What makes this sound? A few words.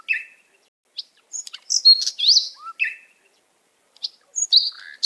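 bird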